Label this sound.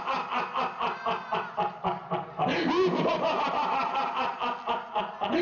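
man's voice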